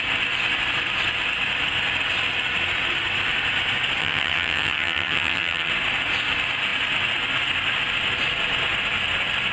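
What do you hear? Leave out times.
Automatic-feed laser fabric cutting machine running while it cuts cloth: a steady mechanical whir and hiss.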